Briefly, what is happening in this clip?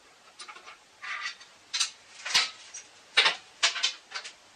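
Small steel parts clicking and knocking together as the pieces of a bench-grinder attachment are handled and fitted onto the grinder's tool rest.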